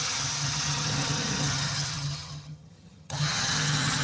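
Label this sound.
electric motor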